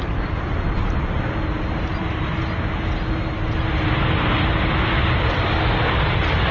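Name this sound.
airplane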